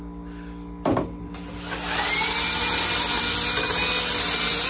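Electric drill spinning up about two seconds in and running steadily, turning a .22 caliber bore brush inside the chamber of a .17 HMR rifle to scrub out gummed-up fouling that had made a fired case stick. A brief sharp sound about a second in comes before it.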